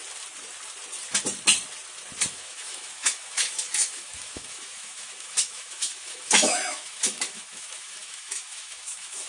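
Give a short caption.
Knives cutting and scraping fresh cassava roots as they are peeled.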